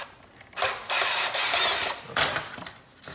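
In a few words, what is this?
cordless drill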